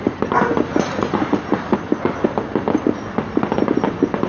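Aerial firework shells bursting: a dense, irregular run of sharp crackling pops, several a second, starting abruptly.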